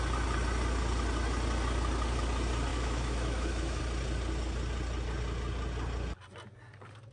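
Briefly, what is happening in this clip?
Ford Everest's diesel engine running inside a metal shed, a steady rumble with a strong low hum.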